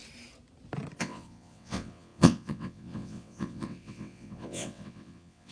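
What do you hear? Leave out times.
Slime being squeezed and pressed by hand, giving irregular sticky clicks and pops, a few much sharper than the rest.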